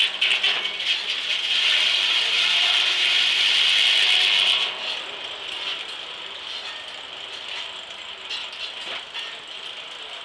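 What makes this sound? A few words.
circular sawmill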